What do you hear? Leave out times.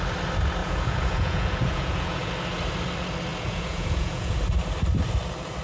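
John Deere tractor's diesel engine running steadily while it pulls a super seeder sowing wheat, heard from a distance as a low hum.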